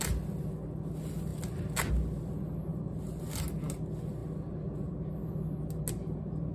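Fresh parsley being stripped off its stems by hand: soft leafy rustling with about six sharp snaps of breaking stems, over a steady low hum.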